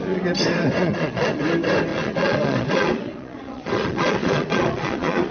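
Narrow hand saw cutting through a plywood panel in steady back-and-forth strokes, about two a second, with a brief pause just after three seconds in.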